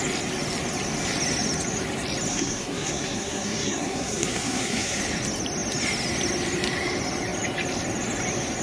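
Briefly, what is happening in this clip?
Steady outdoor background noise.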